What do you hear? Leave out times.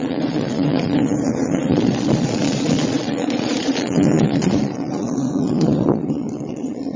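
Inmotion V5F electric unicycle rolling over a dirt path.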